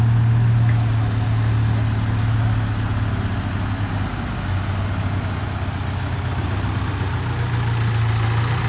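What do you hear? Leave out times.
Loaded dump truck's Hino J07C diesel engine idling at low revs, a steady low drone.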